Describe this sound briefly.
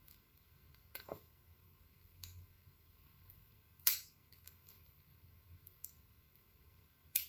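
Scattered light clicks and taps of a bullet lipstick and its small box being handled and opened.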